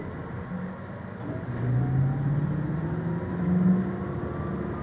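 MAN Lion's City Hybrid bus accelerating, heard from inside the passenger cabin: a whine from its electric drive rises steadily in pitch, and a lower engine hum swells about one and a half seconds in.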